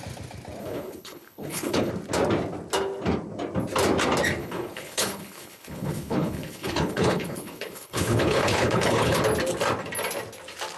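Irregular wooden knocks, bangs and scraping as a farm trailer's wooden side boards are handled and a person climbs onto the wooden trailer bed.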